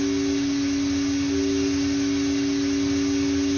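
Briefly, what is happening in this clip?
A steady hum of two held tones over an even hiss, the higher tone fading in and out.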